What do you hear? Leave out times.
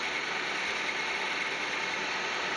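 Metal lathe running steadily while turning down a cast aluminium bar, the cutting tool peeling off aluminium chips. A higher whine comes and goes over the steady machine noise.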